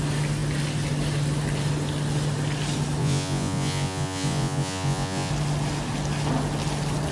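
A steady low mechanical hum with a constant rushing hiss over it, unchanging throughout.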